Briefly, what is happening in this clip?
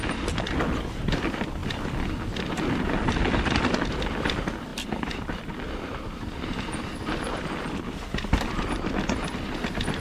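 Mountain bike rolling down a rough dirt trail: a steady rumble of tyres over the ground, with frequent rattles and knocks from the bike as it hits bumps.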